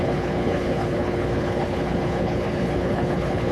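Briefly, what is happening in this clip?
Epilog laser engraver running while its head engraves across a knife blade: a steady machine hum with several constant tones and no change in level.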